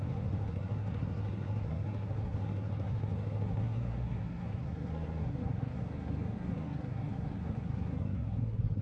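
Predator 3500 inverter generator's 212cc single-cylinder overhead-valve engine running, warming up after a cold start on choke. Its note shifts and wavers for a few seconds midway, then settles, with a sharp click near the end as the control dial is turned.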